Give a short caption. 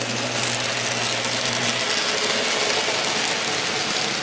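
N scale model freight train rolling past on the layout track: a steady, fine clatter of small metal wheels on rail, with a low hum from the locomotive motors.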